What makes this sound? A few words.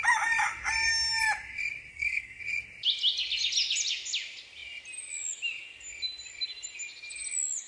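rooster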